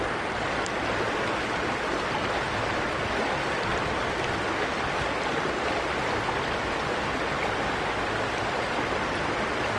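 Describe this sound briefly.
Flowing water in a shallow stream: a steady, even rush.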